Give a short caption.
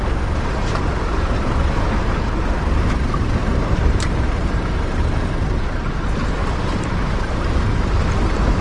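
Steady low rumble of wind and water around a small open boat, even throughout with no distinct events.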